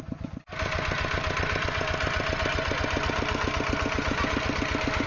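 Two-wheel walking tractor's single-cylinder diesel engine chugging with a fast, even beat. It drops out for an instant about half a second in, then runs on louder.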